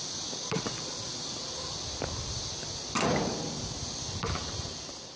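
Basketball bouncing on an outdoor hard court: four sharp bounces spaced a second or more apart, one louder with a brief ringing tail, over a faint steady hiss that fades out near the end.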